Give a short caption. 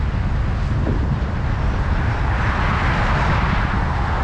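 Road traffic noise: a steady low rumble.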